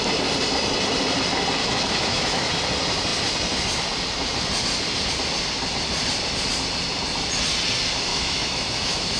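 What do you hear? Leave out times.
Long freight train of container flatcars rolling past steadily, its wheels on the rails making a continuous rumble with faint high squealing above it.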